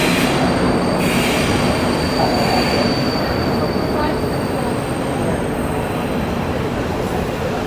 berlin main station, hall
recorded nov 16th, 2008.
Berlin, Germany